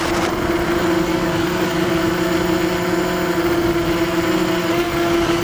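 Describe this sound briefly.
Quadcopter's brushless motors and propellers heard from the onboard camera, a steady whine holding nearly the same pitch.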